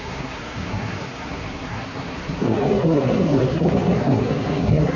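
Steady rain falling, with a low rolling rumble of thunder that swells up about halfway through and keeps rumbling.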